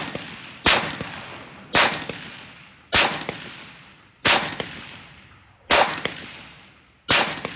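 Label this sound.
rifle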